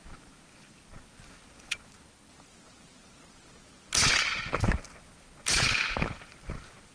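Two shots from an SKB 505 over-and-under shotgun, about a second and a half apart, each with a short ringing tail.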